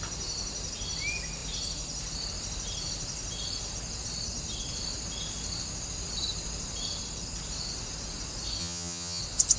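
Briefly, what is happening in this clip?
Daytime insect chorus.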